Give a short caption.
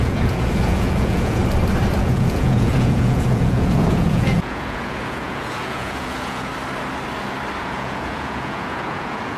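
Road traffic noise.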